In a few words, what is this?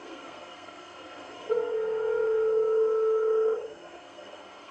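telephone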